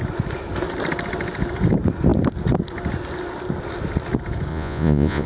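A bicycle riding along a paved trail: wind on the microphone and a steady mechanical rattle, with a few louder knocks about midway and again near the end.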